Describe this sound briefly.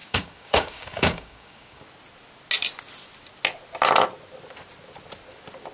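Scattered light clicks and knocks of plastic and metal as a laptop's opened display lid and LCD panel are handled.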